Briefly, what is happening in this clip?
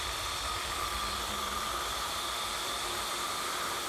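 ES Industry dry core drill with a diamond core bit boring into a concrete block: a loud, steady motor whine over grinding noise.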